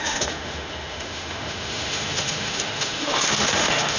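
Caged domestic pigeons cooing low. About three and a half seconds in comes a loud, brief flurry of wing flaps as a pigeon flutters.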